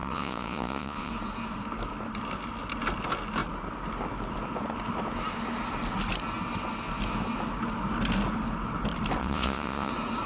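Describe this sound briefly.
Steady rumbling rolling and wind noise with a constant hum and many scattered small clicks and rattles, as heard from a microphone carried along a towpath.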